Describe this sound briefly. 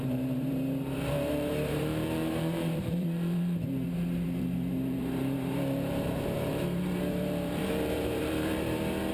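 SEAT Leon Supercopa race car's turbocharged four-cylinder engine heard from inside the stripped cabin at racing speed, its note climbing and falling again and again as it pulls through the gears and slows for corners, over steady road and tyre noise.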